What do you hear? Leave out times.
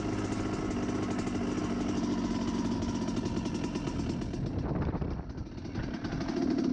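Kawasaki KX125's single-cylinder two-stroke engine under a rider's throttle.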